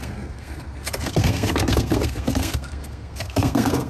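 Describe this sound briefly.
Cardboard boxes being pulled about and shifted, with rustling, scraping and knocks, while people talk in low voices over it.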